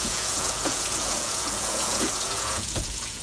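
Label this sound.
water tap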